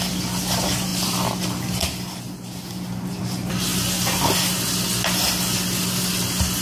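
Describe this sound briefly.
Hands kneading soft, wet yeast dough in a plastic bowl: sticky squishing and scraping, with a few short sharp clicks. A steady low hum runs underneath.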